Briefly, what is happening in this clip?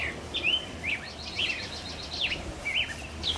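Small birds chirping.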